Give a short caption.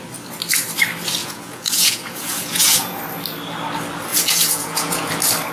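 Scattered short crackles and rustles of dry leaf litter as young long-tailed macaques wrestle and roll on it, over a faint steady low hum.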